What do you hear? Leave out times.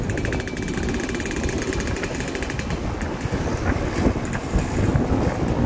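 Motorcycle ridden slowly through traffic: its engine running steadily with wind and road noise.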